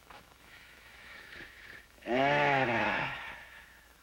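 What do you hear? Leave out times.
A man snoring in his sleep: a few fading short puffs, a hissing breath that grows louder.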